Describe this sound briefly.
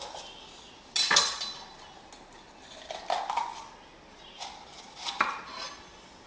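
Knife chopping food on a cutting board in separate, irregular strokes.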